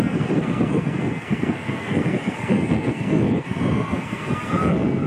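Siren on an approaching MAN fire tanker, sounding as a slow rising wail that drops off quickly, heard twice, over a loud, gusty low rumble.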